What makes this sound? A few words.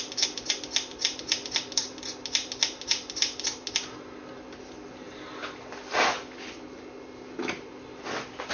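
scalpel scraping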